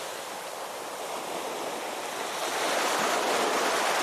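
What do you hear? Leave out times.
Ocean waves breaking on a shore.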